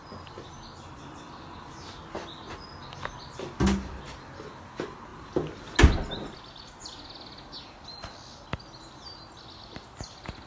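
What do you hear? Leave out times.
Small birds chirping in short, high calls over a faint background hiss.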